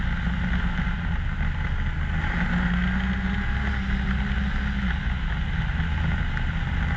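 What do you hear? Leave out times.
A 2014 Ski-Doo MXZ 600 snowmobile engine runs steadily at trail-riding speed. Its pitch drifts gently up and down as the throttle changes.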